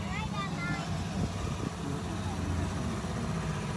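Tour shuttle running along with a steady low rumble of engine and road noise.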